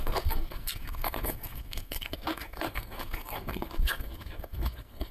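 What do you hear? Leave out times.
Close-miked chewing and crunching as spicy beef balado with rice, petai stink beans and young jengkol are eaten by hand, with many wet mouth clicks throughout.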